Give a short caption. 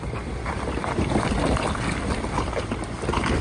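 2019 Ford Ranger's 2.3L EcoBoost four-cylinder running under load as the truck climbs loose rock, with rocks crunching and clattering under its 33-inch all-terrain tyres.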